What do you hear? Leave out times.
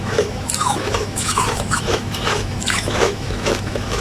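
Frosty white ice being bitten and crunched between the teeth, in crisp cracks.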